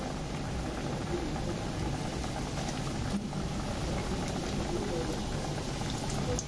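Momos deep-frying in hot oil in an aluminium kadhai: a steady, dense sizzle and bubbling as the freshly dropped dumplings cook.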